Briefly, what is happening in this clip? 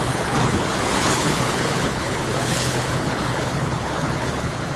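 Wind gusting on the microphone over choppy, splashing river water, with a low steady engine hum underneath.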